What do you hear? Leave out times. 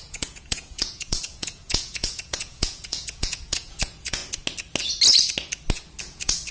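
Caged blue masked lovebird chattering.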